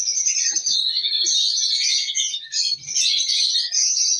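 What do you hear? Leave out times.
Many lovebirds chirping and twittering together in a dense, unbroken high-pitched chatter, with a few faint knocks from a small wire cage being handled.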